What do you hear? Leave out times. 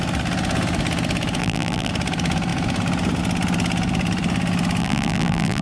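Tractor engine and pumpkin seed harvester running steadily, a droning hum.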